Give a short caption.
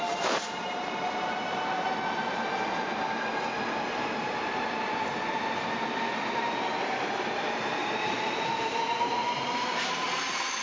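Lastochka electric train (Siemens Desiro RUS) pulling away from the platform.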